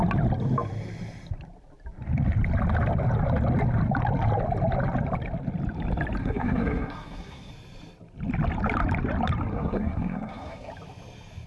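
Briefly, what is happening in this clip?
Scuba diver breathing through a regulator underwater, heard close up.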